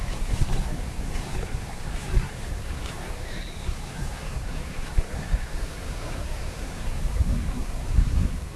Achumani Alto, La Paz
por Oscar Garcia
Our Lady of Peace, Bolivia, September 2012